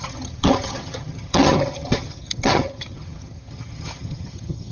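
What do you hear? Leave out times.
Campfire being stoked.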